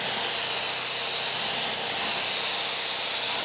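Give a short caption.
Compressed-air gravity-feed spray gun hissing as paint is sprayed onto a car body.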